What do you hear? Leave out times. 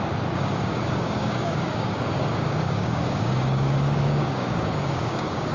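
Ocean surf breaking and wind on the microphone, a continuous rushing noise.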